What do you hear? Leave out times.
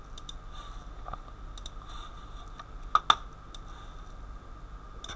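Sparse, faint clicks of a computer mouse.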